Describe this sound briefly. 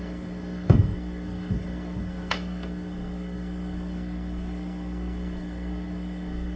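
Steady electrical mains hum in a quiet room.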